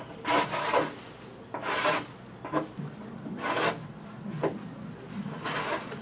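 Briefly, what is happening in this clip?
Scraping on a rusty four-burner gas grill as it is cleaned out.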